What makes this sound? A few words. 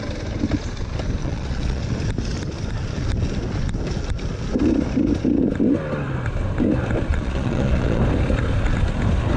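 motorcycle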